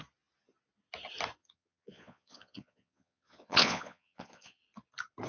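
Handling noise from the camera being moved and set in place: a few short rustles and knocks, the loudest about three and a half seconds in.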